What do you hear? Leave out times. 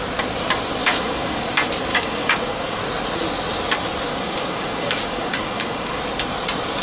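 Handheld gas blowtorch hissing steadily while searing diced ham and meat, with food sizzling on a flat-top griddle.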